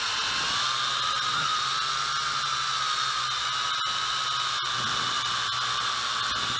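MJX X101 quadcopter's motors and propellers whining steadily in flight, heard close up through the camera mounted on the drone, the pitch rising and falling slightly with the throttle. There is a steady hiss under it and two very brief dropouts about four and five seconds in.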